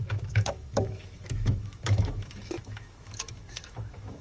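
Irregular clicks, knocks and rustling as the removed wiring harness of a Mercedes-Benz C180 W202's fuel-injection system is handled, with low thumps of handling noise on the phone's microphone.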